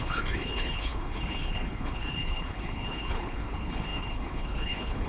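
Heavy vehicle's engine running with a steady low rumble, with a reversing alarm beeping over it at an even pace, about three high beeps every two seconds.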